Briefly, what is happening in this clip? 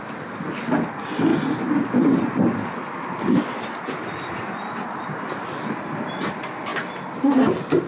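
Goat pulling and chewing leaves off a leafy branch.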